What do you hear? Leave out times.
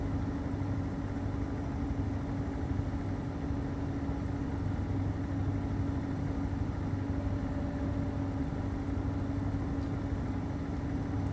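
Diesel engine and hydraulics of a Komatsu PC210 excavator running with a constant low drone as it pushes a steel sheet pile into the ground.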